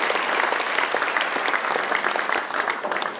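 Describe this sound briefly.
Crowd of spectators applauding a ten-pin bowling strike.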